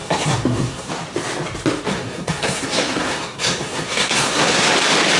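Cardboard box flaps being pulled open and handled, with scattered short scrapes and knocks. About four and a half seconds in, loud crinkling of crumpled brown packing paper being pulled out of the box.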